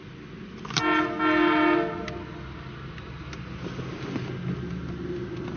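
Hi-rail weed-spraying truck on the railroad track sounds its horn once, a single blast of about a second starting about a second in, followed by a steady low engine rumble.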